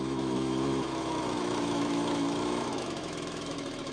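Echo PB-265L backpack leaf blower's small two-stroke engine running on a newly installed short block. Its note shifts about a second in and drops a little around three seconds in, so the engine speed is not steady.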